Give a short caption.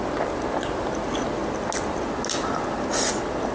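Close-miked mukbang eating: chewing and mouth smacking on saucy ramen noodles.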